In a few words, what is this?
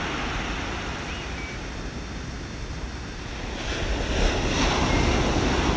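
wind and surf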